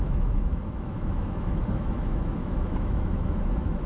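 Steady low rumble of a manual car's engine and tyres heard inside the cabin, the car creeping forward in first gear at about 5 km/h on the clutch.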